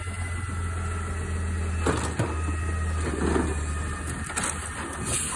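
Labrie Automizer side-loading garbage truck running, with its automated arm's hydraulics whining. Several metal clanks come in the middle and latter part as the arm's grabber claws swing open and the arm moves.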